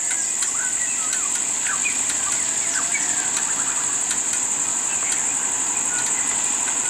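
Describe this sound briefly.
Steady, high-pitched drone of an insect chorus, with scattered short chirps.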